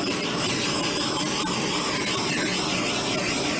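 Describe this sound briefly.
Handheld gas torch hissing steadily, used over wet acrylic pour paint to bring up cells.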